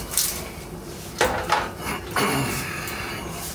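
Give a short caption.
Irregular clatter of plastic brewing buckets, lids and kitchen utensils being handled, with many sharp knocks and scrapes coming in clusters.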